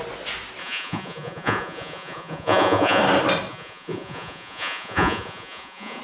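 Kitchen wall cupboard being opened and a bowl taken out: a burst of crockery clattering about two and a half seconds in, then a single thump a couple of seconds later, among lighter knocks.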